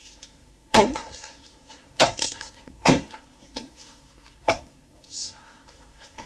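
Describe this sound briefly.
Hand axe chopping into a wooden block being hewn into a drum body.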